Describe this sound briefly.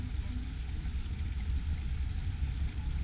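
Outdoor ambience on a walking camera: a strong, uneven low rumble throughout, with faint, scattered voices of people nearby.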